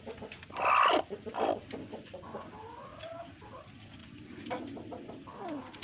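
Chickens clucking: one loud call about a second in, a shorter one just after, then quieter, softer calls.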